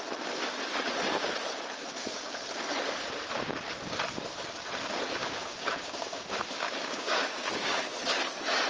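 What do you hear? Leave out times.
Snowboard sliding and carving down groomed snow: a steady, loud scraping hiss with frequent short rattles as the board chatters over the surface.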